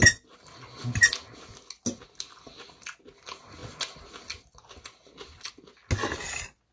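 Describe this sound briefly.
A metal fork clinking and scraping against a metal bowl of food, with chewing between the clicks.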